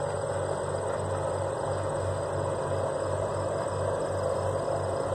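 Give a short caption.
Insects calling in a steady chorus, one high trill held steadily and another pulsing rapidly. Under them runs a low, steady drone of boat engines on the water.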